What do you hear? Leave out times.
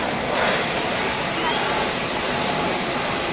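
Indistinct chatter from spectators over a steady outdoor background noise.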